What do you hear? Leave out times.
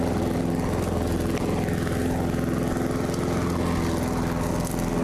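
Petrol lawn mower engine running steadily and loud, close to the microphone.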